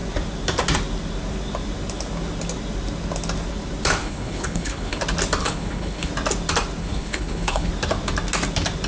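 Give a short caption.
Typing on a computer keyboard: irregular, faint key clicks with a few sharper, louder strokes, over a steady low hum.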